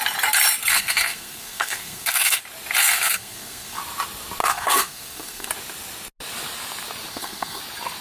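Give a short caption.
Water boiling in a stainless steel frying pan over a campfire, a faint steady hiss with small pops.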